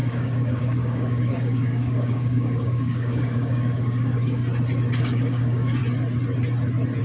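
Steady low machine hum at an even level, with one faint tick about four and a half seconds in.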